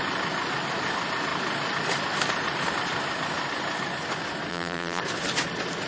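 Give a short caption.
Land Rover Defender engine idling steadily.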